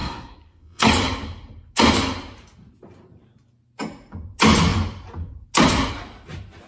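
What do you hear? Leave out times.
Pneumatic stapler firing staples through plywood ceiling panels into wooden rafters.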